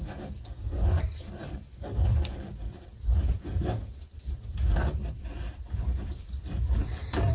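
Hand-turned can opener being cranked around the rim of a metal food can, a rasping scrape with each turn about once a second along with dull handling knocks; a sharper metallic scrape with a short squeal near the end.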